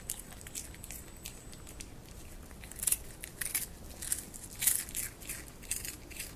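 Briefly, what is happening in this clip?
White Pomeranian chewing and crunching dried vegetable chips.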